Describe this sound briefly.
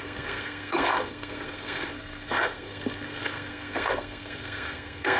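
A wooden spatula stirring boiled fusilli into cooked mince in a nonstick pan: scattered knocks and scrapes against the pan over a faint steady hum.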